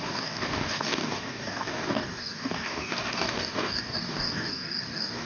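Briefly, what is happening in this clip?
Nylon MOLLE first aid pouch being handled: fabric rustling and fingers scratching over the webbing, with a few sharp clicks.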